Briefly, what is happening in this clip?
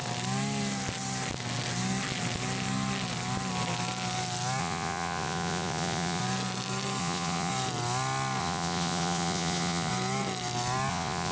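Mitsubishi backpack brush cutter engine running fast, with its nylon-line trimmer head cutting grass. The engine pitch keeps wavering up and down as the line bites into the grass.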